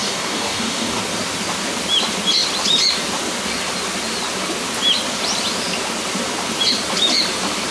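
Small birds chirping, short high calls coming in little clusters every two to three seconds, faint over a steady background hiss.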